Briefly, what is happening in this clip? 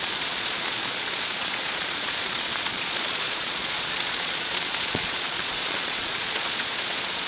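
A steady, even hiss like rain, with a brighter high band running through it and a few sharp ticks scattered across it.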